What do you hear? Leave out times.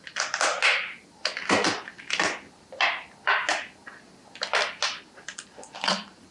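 Thin clear plastic bottle crinkling and crackling in short, irregular bursts as it is squeezed onto a metal pipe and taped around the joint.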